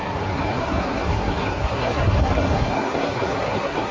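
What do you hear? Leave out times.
Diesel engine of a Sanriku Railway 36-700 series railcar idling at a standstill.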